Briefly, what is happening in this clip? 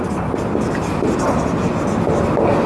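Marker pen writing on a whiteboard.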